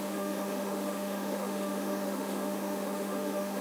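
A steady machine hum with a low drone and a fainter higher tone over a light hiss.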